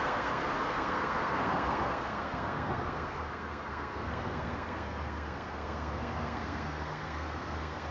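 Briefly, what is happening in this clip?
City street traffic.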